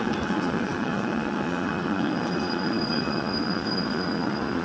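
Gwangju Metro Line 1 subway train running, heard from inside the car: a steady rumble of wheels on rail, with a thin, high, steady whine joining about two seconds in.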